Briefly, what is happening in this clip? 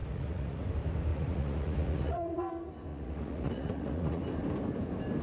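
A train led by three diesel locomotives at speed: their engines' low rumble grows as they approach.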